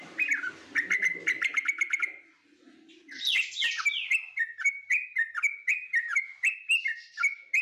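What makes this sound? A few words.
bulbul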